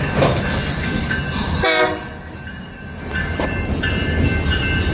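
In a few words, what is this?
freight train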